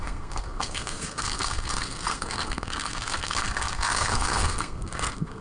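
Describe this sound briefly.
Trading-card pack wrappers crinkling and tearing as a box of card packs is opened and a pack is ripped open, with irregular rustles and scrapes of handling.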